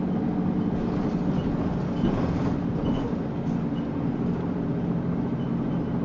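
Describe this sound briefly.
Diesel engine of a Mitsubishi Fuso Aero Midi KK-MK27HM mid-size bus running steadily as the bus drives, heard from inside the cabin. The engine pitch shifts a little along the way, and there are a few short clicks and rattles.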